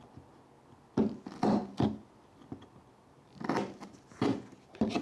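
A hand-held blade cutting and scraping into thin strips of wood, in about six short strokes spaced irregularly.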